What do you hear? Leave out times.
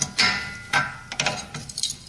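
Infiniti G20's rear brake caliper being pried with a flathead screwdriver and wiggled off its pads and bracket: irregular metallic clicks and knocks.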